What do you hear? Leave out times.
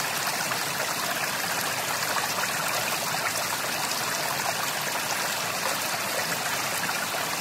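A forest stream running steadily, a constant rushing of flowing water.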